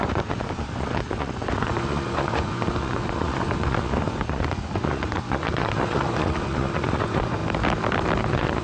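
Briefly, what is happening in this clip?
Honda motorcycle's single-cylinder engine running at a steady speed on a sandy track, heard from the rider's seat.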